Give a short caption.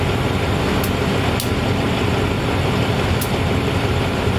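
Diesel engine of a GE-A class diesel-electric locomotive running steadily while the locomotive stands.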